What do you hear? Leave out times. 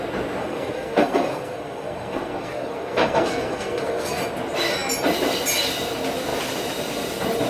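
Diesel railcar running on single track.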